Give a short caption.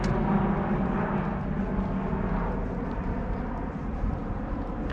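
A distant engine's steady hum, fading slowly as it moves away.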